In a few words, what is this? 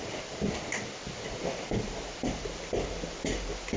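airsoft gun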